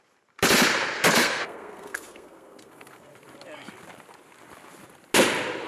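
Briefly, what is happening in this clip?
Belt-fed machine guns firing short bursts on a firing range.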